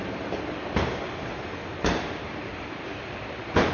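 A steady low rumble of background noise, broken by three dull thumps: about a second in, about two seconds in, and just before the end, the last the loudest.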